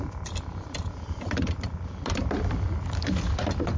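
Clicks and rattles of a landing net and a landed redfish being handled in a kayak: several sharp clicks in quick succession from about one and a half seconds in, over a steady low rumble.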